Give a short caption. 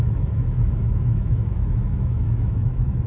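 Steady low rumble of a car driving, heard from inside the cabin: engine and tyre noise on a wet road.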